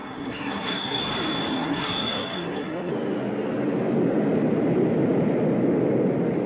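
Jet airliner landing: a steady high engine whine that sags slightly in pitch, under a rushing noise that grows louder as the main landing gear comes down onto the runway.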